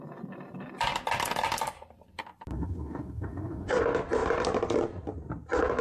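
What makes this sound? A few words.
marble run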